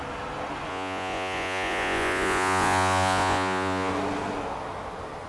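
A vehicle passing by: a rushing noise with a low hum that swells to its loudest about three seconds in, then fades away.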